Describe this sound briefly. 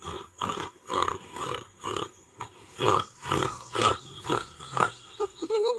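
Two people trading caveman-style gibberish, short grunting syllables and exclamations back and forth in made-up primitive speech.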